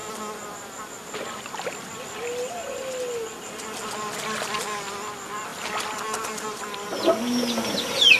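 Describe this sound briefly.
Insects keep up a steady high buzz.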